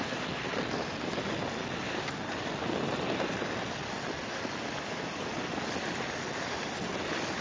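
Steady rushing of wind over the microphone, mixed with the rolling hum of bicycle and inline-skate wheels on asphalt, from a camera moving at speed alongside the group.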